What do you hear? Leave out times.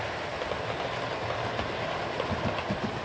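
Model trains running on a layout: a steady rumble of locomotive motors and wheels on the track, with light irregular clicks as wheels pass over rail joints.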